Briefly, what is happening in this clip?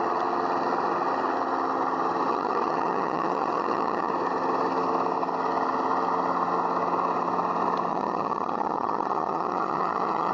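Extra EA-300LX aerobatic plane taxiing, its Lycoming six-cylinder engine and propeller running steadily at low power.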